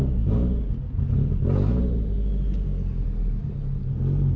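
Straight-piped 2004 Subaru WRX STI's turbocharged 2.5-litre flat-four engine rumbling at low speed through its open exhaust, swelling a few times with light throttle.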